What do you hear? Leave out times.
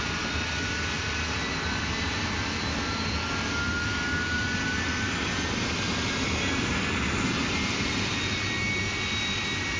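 Jet truck's turbojet engine running while parked.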